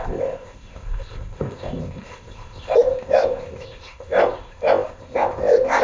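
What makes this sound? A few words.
dog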